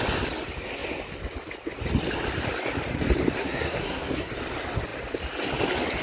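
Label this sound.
sea waves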